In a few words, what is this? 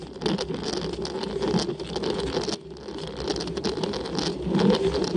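bike camera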